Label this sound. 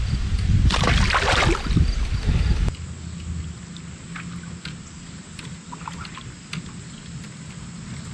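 water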